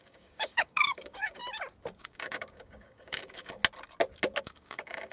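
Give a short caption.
Cardboard ammunition boxes being pushed and shuffled into a steel ammo can.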